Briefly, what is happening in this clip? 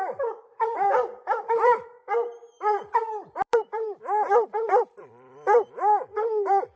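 Several hunting hounds barking treed.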